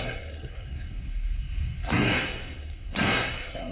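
Sledgehammer blows on a steel pipe driver, driving a bearing deeper into the bore of a Caterpillar D9R equalizer bar so its snap ring can be fitted. The ring of a blow just before dies away, then three more land about a second apart in the second half, each leaving a metallic ring.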